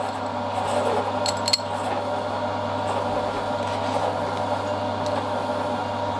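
A steady low hum with several fixed tones, with a few light clicks about a second in as a moulded Turgo cup and the stainless steel runner disc are handled together.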